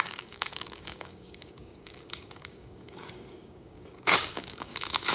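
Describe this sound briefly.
A Panini Prizm baseball bonus-pack wrapper being torn open and crinkled by hand. It comes in rustling spells.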